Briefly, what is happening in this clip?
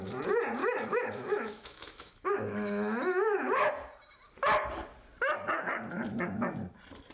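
Doberman vocalizing at length.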